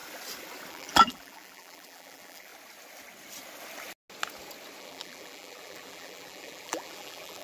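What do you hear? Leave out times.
Shallow creek water running over rocks.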